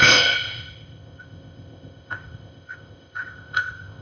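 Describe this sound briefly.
Metal fork and knife clinking on a ceramic plate and a small glass sambal jar.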